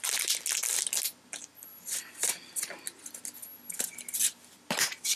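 Foil wrapper of a Pokémon trading-card booster pack crinkling and tearing as it is opened, with irregular crackles and a couple of sharper snaps near the end.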